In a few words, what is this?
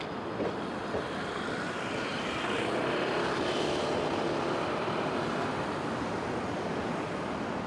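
tram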